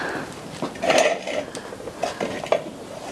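Wooden spatula scraping and tapping chopped onion, garlic and chile off a plate into a hot pan of oil, with a string of clicks and clatters against plate and pan.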